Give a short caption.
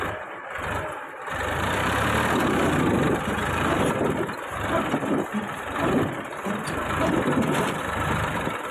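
Massey Ferguson 1035 DI tractor's three-cylinder diesel engine running and revving up and down as the tractor, hitched to a loaded trolley, strains to climb out of a rut.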